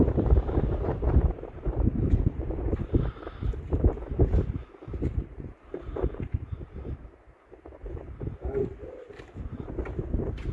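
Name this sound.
wind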